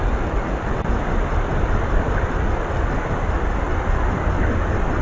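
Steady hiss with a low rumble underneath, the background noise of a trail camera's built-in microphone at night, with no distinct animal sounds standing out.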